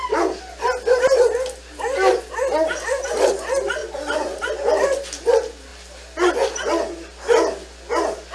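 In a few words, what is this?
dog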